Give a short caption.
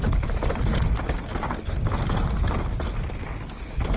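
Mountain bike descending a rough downhill trail: tyres running over dirt and rocks with frequent knocks and rattles from the bike, and wind rumble on the microphone.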